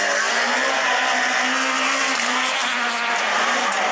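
Peugeot rallycross car's engine running hard as the car drives through a corner on the wet track, a steady drone with a few sharp cracks in the second half.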